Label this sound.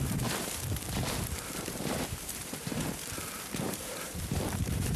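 footsteps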